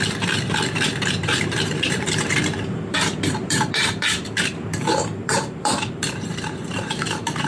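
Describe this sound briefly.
Metal spoon stirring ground spices into a thick white mixture in a bowl, scraping and clinking against the bowl in quick, irregular strokes.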